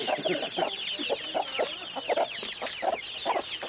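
Domestic chickens clucking over and over in short repeated calls, with many quick, high falling chirps mixed in.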